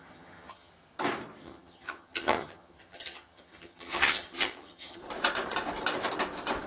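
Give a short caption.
Steel crank-handle trailer stabilizer jack being wound down, a long run of rapid rattling clicks.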